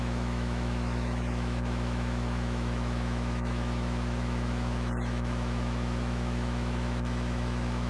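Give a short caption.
Low, steady hiss with an electrical hum under it, the background noise of VHS camcorder tape playback.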